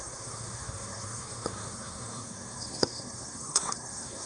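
Steady drone of insects (crickets or cicadas), with two sharp clicks about three seconds in, a spoon tapping against the steel mixing bowl.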